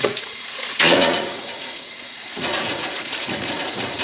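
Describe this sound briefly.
Metal tools and parts clinking and knocking during brake and wheel assembly on a car.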